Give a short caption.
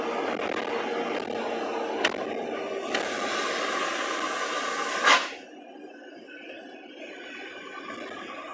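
Truck cab noise while driving: steady engine and road noise.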